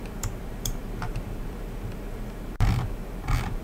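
A few faint computer mouse clicks over a low, steady background hum, with a soft thump and rustle about three seconds in.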